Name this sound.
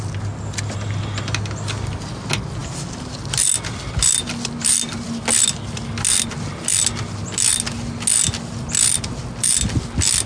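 ratchet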